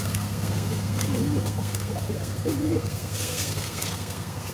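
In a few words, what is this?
bird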